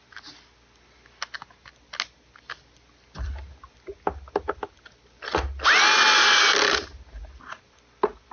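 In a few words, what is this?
cordless drill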